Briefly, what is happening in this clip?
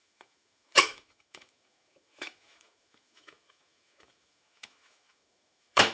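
Cardboard lens box handled and opened by hand: a string of scattered knocks and rustles.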